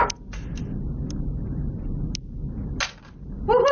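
A small model lander dropped onto a hard floor, landing with a single sharp tap about three seconds in and giving a little bounce. A few faint clicks come before it.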